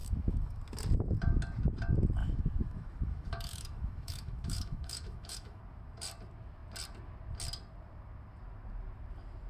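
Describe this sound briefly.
Ratcheting wrench clicking while the fitting under a fuel sediment bowl is tightened.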